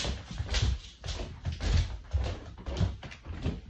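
Handling noise from a phone being moved about: irregular rustling and soft bumps, several a second.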